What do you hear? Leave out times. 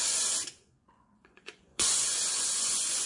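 Compressed-air spray gun spraying in three bursts of steady hiss.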